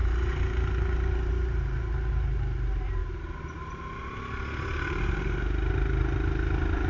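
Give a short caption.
A small motorcycle's engine under way, its note climbing and dropping several times as the throttle is opened and closed. A steady low rumble of wind buffets the helmet-mounted microphone.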